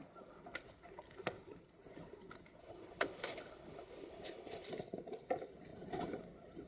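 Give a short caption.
Axial SCX10 Trail Honcho 1/10-scale RC crawler's electric drivetrain whining thinly and high as it drives over dry leaves and twigs, its tyres crackling and snapping sticks.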